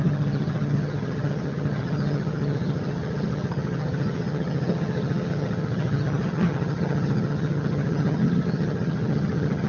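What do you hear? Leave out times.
An engine idling steadily with a low, even hum.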